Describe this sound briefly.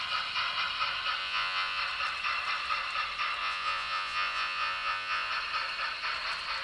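Steam chuffing in an even rhythm from the factory-fitted Paragon 3 DCC sound decoder of a Broadway Limited N scale USRA steam locomotive model, played through its small speaker, with a light clatter of the coaches on the track. The sound fades gradually as the train runs away.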